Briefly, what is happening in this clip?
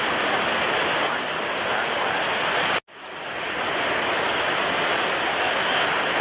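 Rough sea with breaking waves, a loud, steady, dense rush of water noise.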